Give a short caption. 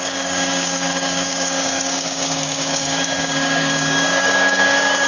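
Royal Dirt Devil Hand Vac model 103, a 2-amp hand vacuum, switched on.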